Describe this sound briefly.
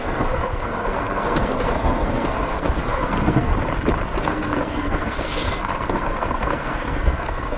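A small motor vehicle's engine running steadily while it is ridden along, mixed with a constant rushing noise.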